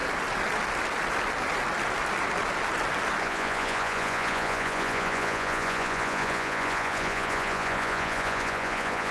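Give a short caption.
Applause from a large audience in a standing ovation.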